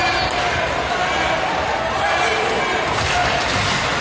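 Ice hockey arena sound from the stands: people talking and a crowd murmur, with a few sharp clacks of sticks and puck on the ice, one about half a second in.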